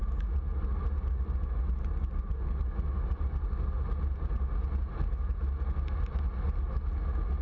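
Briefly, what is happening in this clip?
Steady low wind rumble on the microphone with tyre noise from a bicycle rolling along a rain-wet road, heard through a bike-mounted camera.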